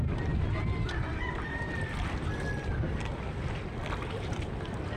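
A rooster crowing: one long, slightly falling call starting about a second in, over a steady low rumble.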